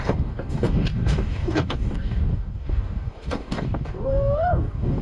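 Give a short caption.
Irregular knocks and thumps in a sailboat's cockpit as a freshly landed mahi-mahi and a hand-line reel are handled, over steady wind noise on the microphone.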